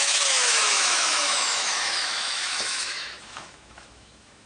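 Angle grinder grinding a steel frame with sparks, then switched off about half a second in, its whine sliding down in pitch as the disc spins down over about three seconds.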